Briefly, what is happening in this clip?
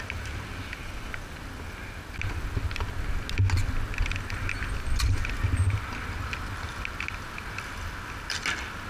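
Bike polo on an asphalt court.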